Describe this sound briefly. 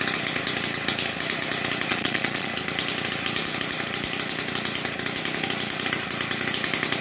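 Stihl MS 070 two-stroke chainsaw running steadily at high revs, sawing through a palm trunk.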